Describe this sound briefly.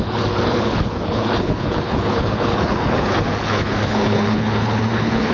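Honda Gold Wing motorcycle engine pulling away.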